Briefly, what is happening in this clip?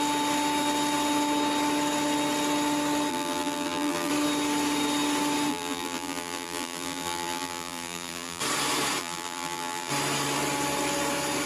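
WEN electric thickness planer starting up.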